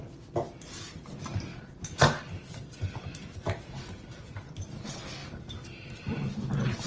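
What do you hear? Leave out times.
Cavalier King Charles Spaniel puppy growling and whimpering in short bouts while tugging at clothing in play, among scattered scuffs and clicks.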